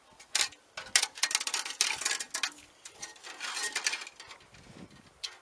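A rag rubbing along a steel drain-snake cable as it is wiped clean of oil sludge pulled from radiator cores: a series of short, irregular scraping and rustling strokes, with light metallic ticks from the cable.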